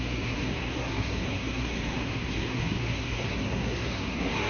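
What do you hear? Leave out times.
Steady, even drone of an indoor air-conditioning and ventilation system.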